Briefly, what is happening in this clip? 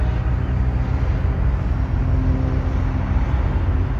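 CSX diesel freight locomotive sounding its air horn for a road crossing over the rumble of its engines. Several blasts of a few tones each.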